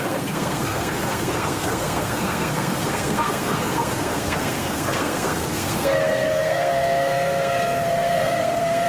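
Steam locomotive running with a steady rush of noise heard from the cab; about six seconds in its steam whistle is pulled and sounds a steady chord of several notes that holds to the end.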